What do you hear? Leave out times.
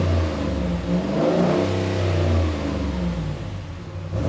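Ram 1500's 5.7-litre HEMI V8 idling through a high-flow KM sports muffler and twin tailpipes.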